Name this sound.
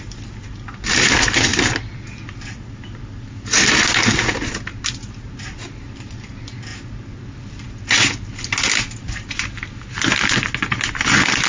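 plastic bag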